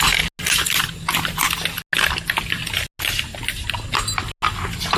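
Irregular small clicks, taps and rattles of tactical gear and a rifle being handled up close. The sound cuts out briefly about four times.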